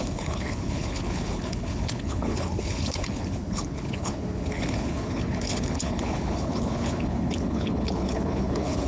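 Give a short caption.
Close-up biting and chewing of pizza, with short wet mouth clicks and smacks scattered through, over a steady low rumble in a car cabin.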